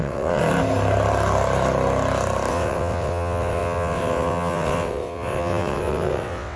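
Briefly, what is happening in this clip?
A car doing donuts in a burnout: the engine revs up and down over and over while the spinning rear tires squeal on the pavement.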